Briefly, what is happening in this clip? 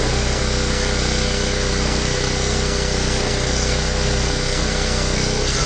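Honda gas pressure washer's small single-cylinder engine running steadily.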